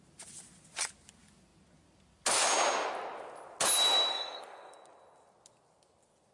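A few light clicks of pistol handling, then two handgun shots about a second and a half apart. Each shot echoes off the surrounding woods and dies away over a second or two, and a thin high metallic ring lingers after each.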